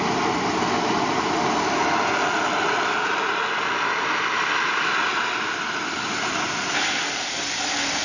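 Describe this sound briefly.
Boiler blowdown on a wood-fired Baldwin steam locomotive: steam and boiling water blasting out of the blowdown valve in a continuous loud rushing hiss, purging sediment from the boiler.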